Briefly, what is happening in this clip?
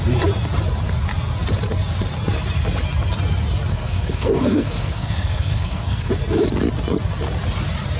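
Steady high-pitched insect drone, faint, over a low rumble of background noise.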